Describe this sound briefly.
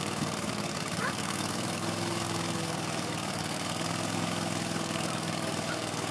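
Schlüter Super Trac 2200 tractor's diesel engine running steadily under load as it drags a mounted multi-furrow plough through deep mud.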